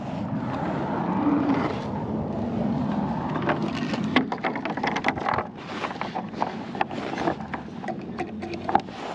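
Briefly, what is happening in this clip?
Cows mooing.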